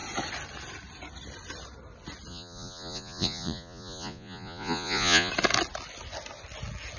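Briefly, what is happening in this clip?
Irregular rustling and crinkling of shredded paper filler and plastic snack packaging as a dog noses through an opened gift box.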